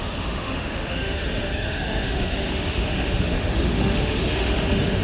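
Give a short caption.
Oslo metro MX3000 train pulling into the platform and stopping, with electric motor whine gliding in pitch over rumbling wheels.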